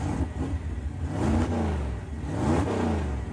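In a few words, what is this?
engine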